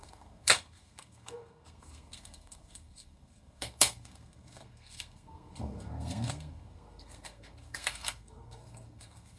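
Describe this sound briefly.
Kitchen knife cutting and picking at packing tape on a polystyrene foam box, with fingers scraping the foam: irregular sharp clicks and scrapes.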